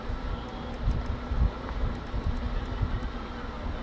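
Wind buffeting the microphone in uneven low rumbling gusts, over a steady outdoor background with a faint hum.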